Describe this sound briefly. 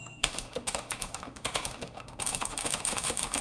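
Performax Xargon mechanical keyboard with Otemu Blue switches being typed on quickly: a dense run of sharp, clicky keystrokes with a few brief pauses.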